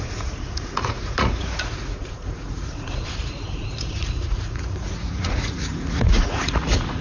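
Handling noise as a caught white bass is grabbed and held by a gloved hand: rustling and a few sharp knocks, the loudest about six seconds in, over a faint steady low hum.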